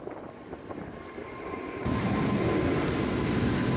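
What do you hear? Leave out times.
A loud, steady low rumble of a vehicle crossing the bridge overhead.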